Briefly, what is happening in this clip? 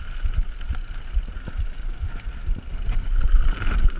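Mountain bike riding fast down a rough forest trail: wind buffeting the camera's microphone as a low rumble, with constant rattling and knocks from the bike over roots and wooden trail features, and a steady high buzz.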